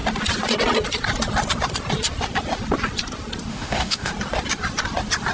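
Close-miked chewing of grilled pork ribs: wet mouth clicks and smacks, several a second at an uneven pace.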